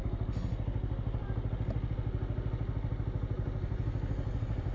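TVS Apache RTR 200's single-cylinder engine idling steadily with a fast, even pulse, heard close up from a camera mounted on the bike.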